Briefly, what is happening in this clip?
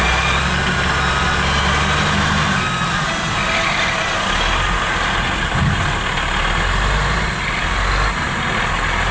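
Heavy diesel engine of a wheel-loader log stacker running and being worked, its pitch rising and falling with throttle. Two sharp heavy thumps stand out.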